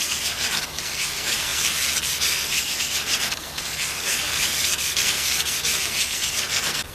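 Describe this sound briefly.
A cloth rag rubbing back and forth over the flat steel blade of an old Japanese maebiki saw, wiping it down with oil in a steady scrubbing hiss, broken by a few short pauses.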